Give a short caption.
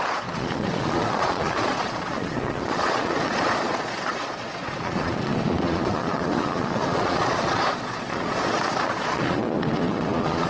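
Skis hissing and scraping over snow through a run of turns.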